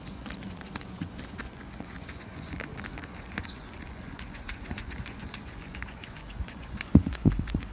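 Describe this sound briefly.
Guinea pigs chewing and crunching celery: a dense run of fast, crisp clicks, with a few dull low thumps scattered through.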